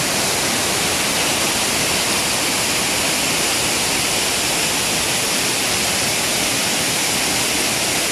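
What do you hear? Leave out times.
Langfoss waterfall pouring down a steep rock face over boulders, a steady rushing of water.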